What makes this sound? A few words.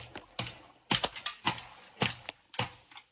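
hammer on ice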